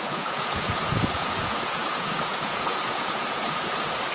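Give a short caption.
Shallow river water rushing over rocks: a steady hiss of flowing water.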